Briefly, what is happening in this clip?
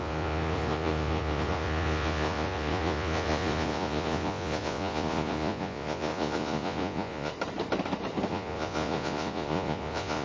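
Train Suite Shiki-shima (JR East E001 series) running past, its wheels clattering over rail joints and station points, with a steady low hum underneath.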